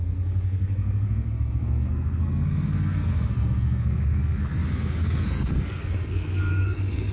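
Road traffic on a wet, slushy street: a low engine rumble, with the hiss of tyres on the wet road swelling as a vehicle passes in the middle of the stretch.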